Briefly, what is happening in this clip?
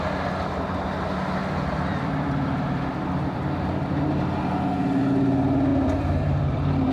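Strong storm wind blowing over open water.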